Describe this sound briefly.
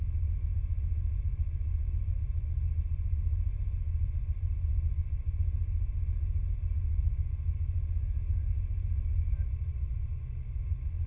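Steady low rumble of wind buffeting the microphone of the camera mounted on the RC crawler.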